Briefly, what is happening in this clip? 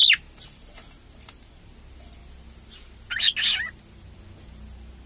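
Cockatiel calling.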